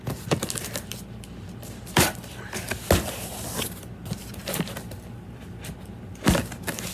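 A cardboard shipping box being cut and opened with scissors: three loud, sharp snaps or knocks and several smaller ones, with cardboard rustling and scraping between them.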